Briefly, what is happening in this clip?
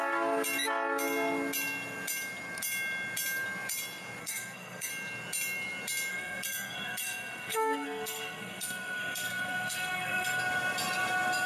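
A South Shore Line electric commuter train sounds its horn.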